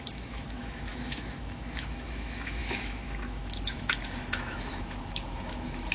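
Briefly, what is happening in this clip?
Mouth sounds of eating raw marinated small white shrimp with the shells on: chewing and biting, with wet squishing and scattered short crisp crackles from the shells. A steady faint hum lies underneath.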